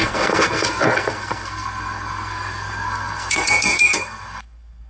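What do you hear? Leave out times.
Metal teaspoon clinking against a ceramic mug and jars while instant coffee is spooned out.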